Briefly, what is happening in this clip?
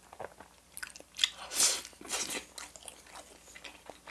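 Close-miked chewing of a mouthful of cheese-filled hamburger steak: wet smacking with many sharp mouth clicks and a few louder bursts.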